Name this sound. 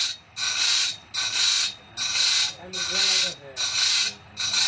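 bench grinder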